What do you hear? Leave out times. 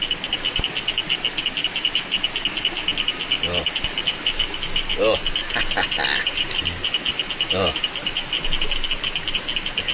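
Chorus of rainforest insects.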